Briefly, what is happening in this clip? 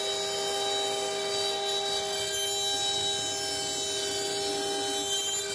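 CNC router spindle whining at a steady pitch while its bit mills a groove into a wooden board.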